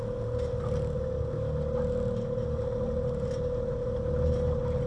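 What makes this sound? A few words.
wind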